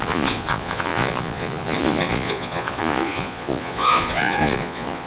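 Thin metal knife scraping and clicking against the sides of a metal muffin tin as it loosens baked muffins from the cups, with one sharper knock about two and a half seconds in.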